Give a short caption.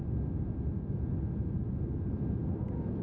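Steady roar of engine and airflow noise inside the cabin of a Boeing 767-300 in flight.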